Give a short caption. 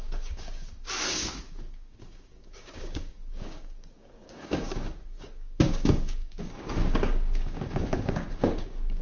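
A sealed cardboard shipping case being opened by hand. Tape and cardboard flaps rip in loud irregular tears, with knocks and scrapes as the wrapped card boxes inside are handled and set down.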